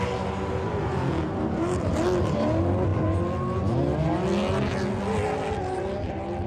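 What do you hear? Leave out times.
Drift cars' engines revving hard, the pitch rising and falling as the drivers work the throttle through a tandem drift, over screeching, smoking tyres.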